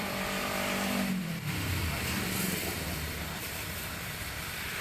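A motor vehicle's engine on the road, loudest about one and a half seconds in as its note drops in pitch, then a lower steady engine hum.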